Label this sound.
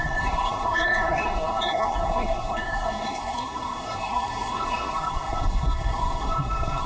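wind chimes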